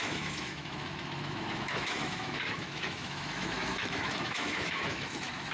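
A heavy truck's diesel engine idling steadily, with a handful of short sharp knocks over it.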